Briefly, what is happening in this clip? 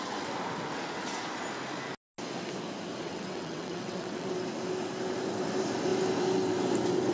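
Wet-road street traffic: tyres hissing on wet asphalt as cars and an electric trolleybus pass.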